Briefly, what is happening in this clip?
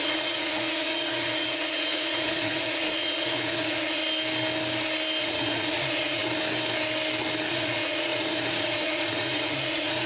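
Electric hand mixer running at one steady speed with a constant whine, its beaters whipping egg whites and sugar into a French meringue.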